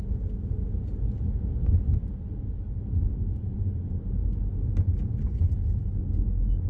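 A car driving on a wet road, heard from inside the cabin: a steady low rumble of engine and tyres, with a few faint clicks.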